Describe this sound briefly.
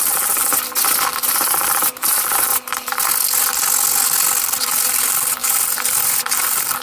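Sanding sponge rubbed back and forth along a carved butternut wooden pen blank, a hissing scrape in quick strokes with brief breaks.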